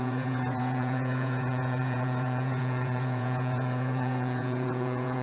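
Backpack thermal fogger's pulse-jet engine running at full output while blowing fog, a steady low drone of unchanging pitch.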